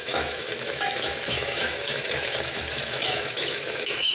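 Chopped okra frying and sizzling in a pan while it is stirred, with several sharp scrapes of the stirring utensil against the pan; the loudest come near the end.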